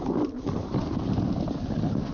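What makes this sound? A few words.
wind noise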